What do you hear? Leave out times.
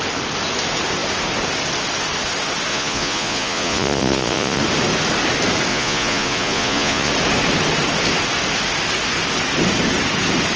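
Heavy rain falling steadily in a severe thunderstorm.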